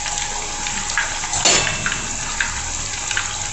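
Parotta frying in hot oil in a pan: a steady sizzle with scattered small pops and crackles, and one sharp click a little before the middle.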